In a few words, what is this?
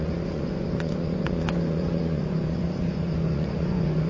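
engine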